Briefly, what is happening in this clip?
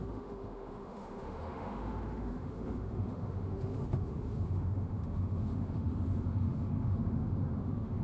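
Car engine and tyre noise heard from inside the cabin while driving, a steady low rumble.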